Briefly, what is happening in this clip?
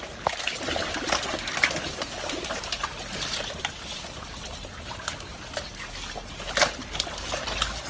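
Crocodiles scrambling over one another in shallow water while being fed.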